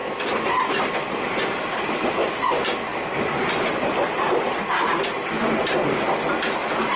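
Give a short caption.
Steel diamond-plate gangway plates between two coupled KiHa 28 and KiHa 52 diesel railcars rattling and clanking against each other as the train runs. Irregular sharp clanks sit over the steady running noise of the wheels on the rails.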